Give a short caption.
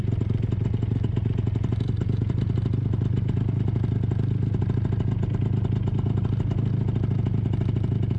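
Paramotor trike's two-stroke engine idling steadily, just after start-up, with its propeller turning.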